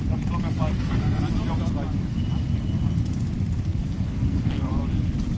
Satzvey, Bahnübergang, Rockertreffen
samstag, 5.7.2008, 14:20
treffen des rockerclubs Gremium MC in satzvey, strasse gesperrt, ca. 1500 motorräder, mitglieder des clubs unterhalten sich mit polizisten am bahnübergang, zug fährt vorbei.